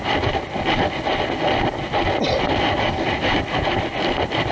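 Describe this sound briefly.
Continuous rubbing and scraping of jacket fabric against a body-worn camera as the handler walks.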